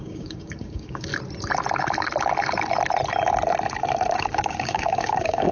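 Coffee pouring from a thermos flask into a ceramic cup in a steady stream. It starts about two seconds in and stops just before the end.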